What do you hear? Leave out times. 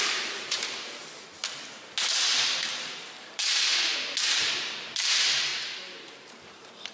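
Kendo bout: sharp clacks of bamboo shinai striking and a few footfalls.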